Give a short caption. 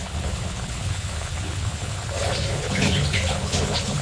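Balls of semolina dough frying in hot oil in a kadai.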